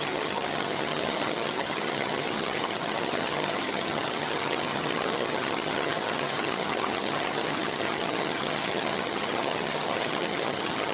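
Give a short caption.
Steady rushing of running water from a forest stream, an even unbroken hiss with no distinct events.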